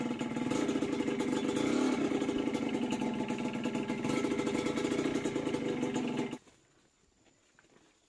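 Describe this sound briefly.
Motorcycle engine running under way, its pitch rising and falling several times as it revs up and eases off.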